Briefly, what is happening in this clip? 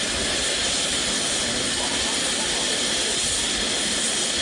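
Steady loud hiss of steam venting from the top of the boiler of the Peppercorn A1 Pacific steam locomotive 60163 Tornado.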